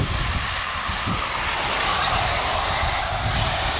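Electric RC cars running on a dirt track: a hissing whine of motors and tyres on dirt that grows louder after about a second as the cars come past, over a low, uneven rumble.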